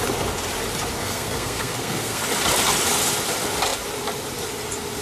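Rough seas rushing along the hull of a small sailboat heeled in a gale, heard from inside the cabin, with the wind: a loud, steady rush of water and wind, and a couple of sharper splashes of breaking water near the middle.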